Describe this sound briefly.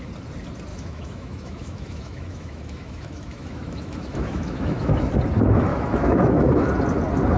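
Thunder rumbling over steady rain.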